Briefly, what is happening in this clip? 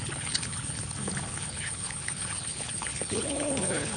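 A crowd of cats eating rice together.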